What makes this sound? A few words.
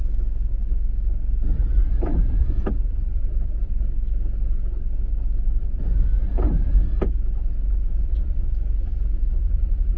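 windshield wiper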